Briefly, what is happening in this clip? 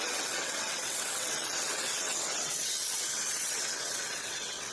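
Gas cutting torch flame hissing steadily as it heats steel red-hot inside a small makeshift furnace, with two brief drop-outs.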